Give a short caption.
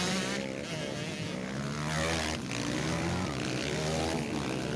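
Dirt-bike engines revving hard as riders pull up a muddy climb, several bikes one after another; the pitch rises under throttle and drops back with each gear change, over and over.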